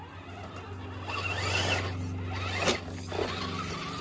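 The brushed electric motor and gear drivetrain of a 1/10-scale HPI Venture Toyota FJ RC rock crawler whining under throttle as it climbs rock, with the tyres scrabbling on the stone. The sound swells from about a second in, with a sharp click near the end.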